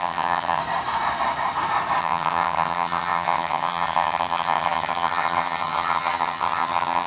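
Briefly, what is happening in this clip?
Model train running along layout track: a steady running sound with a fast, even pulse.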